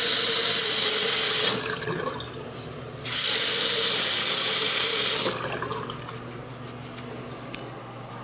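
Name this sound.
faucet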